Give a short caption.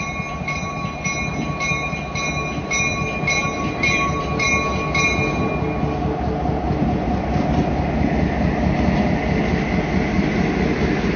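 Diesel switcher locomotive BN 3613 approaching and passing close, its engine rumble and the rolling noise of the train growing steadily louder.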